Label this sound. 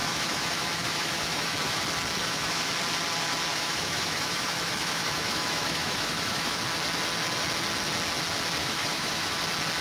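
drone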